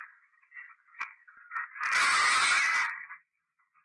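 A handheld Panasonic IC voice recorder playing back a séance (EVP) recording through its small speaker: thin, tinny, garbled sound with a few sharp clicks. About two seconds in comes a loud, harsh burst of noise lasting about a second.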